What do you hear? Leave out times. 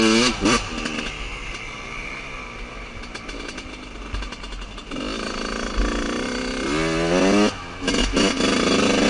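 1999 Yamaha YZ125's 125 cc two-stroke single-cylinder engine, still being run in, revving up and down under riding.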